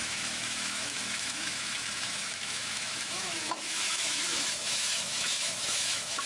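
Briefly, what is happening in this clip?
Chicken masala sizzling in a wok as it is stir-fried, the metal ladle scraping and knocking against the pan in repeated strokes.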